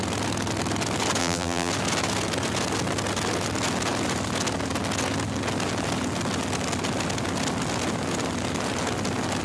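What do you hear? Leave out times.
Motorcycle engine running steadily at cruising speed, with wind rushing over the microphone.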